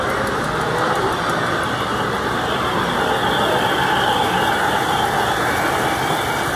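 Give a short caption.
Model trains running on the layout's track, a steady rumble of wheels and motors as freight cars roll over steel trestle bridges.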